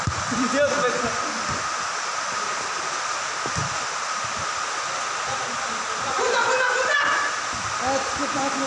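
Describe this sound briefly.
Players shouting and calling to each other during a futsal game over a steady background hiss.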